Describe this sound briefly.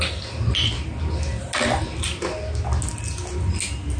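Close-up eating sounds: wet chewing and irregular mouth clicks, with fingers squishing khichuri and a fried egg on a plate.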